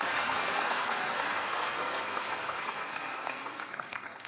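Audience applauding, many hands clapping together, tapering off near the end.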